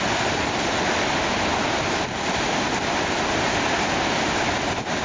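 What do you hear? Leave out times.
Steady loud rush of the Niagara River's whitewater, from the falls' crest and the rapids above it, heard close up, with a few brief dips where the shots change.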